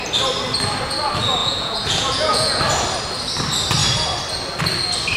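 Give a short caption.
Basketballs bouncing on a hardwood gym floor in a steady run of thuds, with voices chattering in the background.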